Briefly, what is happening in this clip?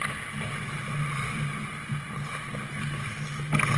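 Skates scraping on ice as a shooter closes in on the goal over a steady low hum.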